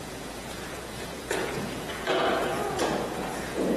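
Footsteps and shuffling of a group of people walking off together in a quiet room, with a few scattered knocks, the sharpest a little after two seconds in.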